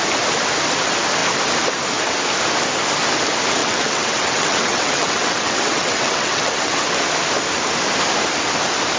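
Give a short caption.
A rocky mountain stream rushing over small cascades, a steady loud water noise.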